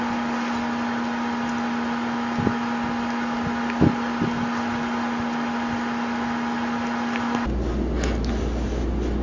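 A faint steady hum of two held tones that cuts off suddenly about seven seconds in, giving way to a low rumble, with a few faint clicks along the way.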